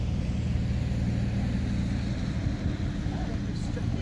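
A low, steady engine hum that eases off a little over two seconds in.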